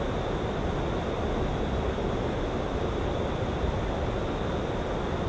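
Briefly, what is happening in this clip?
Steady outdoor ambient noise: an even, unchanging rush with no distinct sounds standing out.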